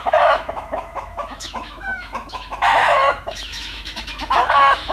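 Backyard chickens squawking and clucking in agitation: three louder squawks, about half a second in, around three seconds in and near the end, with quieter clucks between.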